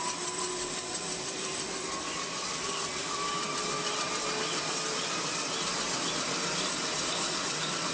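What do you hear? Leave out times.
Intermeshing-rotor helicopter running up on the ground.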